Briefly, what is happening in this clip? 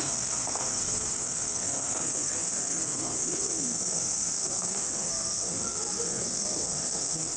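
A steady, high-pitched chorus of insects droning without a break, with only faint scattered sounds underneath.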